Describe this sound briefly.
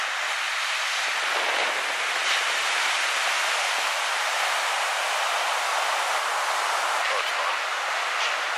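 Small ocean waves breaking on a sandy beach: a steady hiss and wash of surf.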